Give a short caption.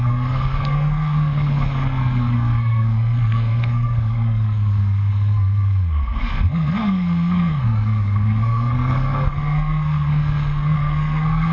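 Yamaha R1's inline-four engine running under throttle, its pitch rising and falling in long sweeps.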